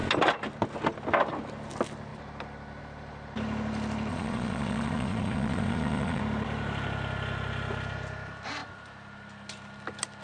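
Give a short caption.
Compact tractor engine running steadily, its note shifting abruptly a few times.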